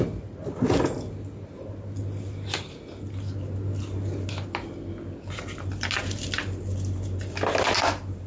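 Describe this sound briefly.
Hard plastic steam-mop attachments being handled and set down.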